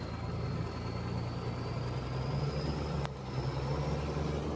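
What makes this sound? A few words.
truck engine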